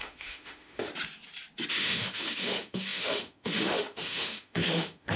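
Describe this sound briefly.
Hands rubbing and smoothing a wall sticker and its paper sheet against a painted wall in many quick strokes.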